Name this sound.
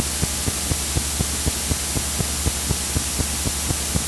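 hum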